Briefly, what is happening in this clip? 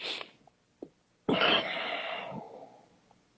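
A man's breath close to the microphone.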